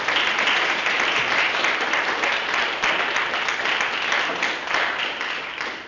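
Audience applauding in a hall, a dense patter of many hands clapping that dies away about six seconds in.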